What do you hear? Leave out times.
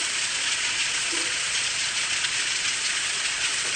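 Waterfall splashing steadily: an even rushing hiss.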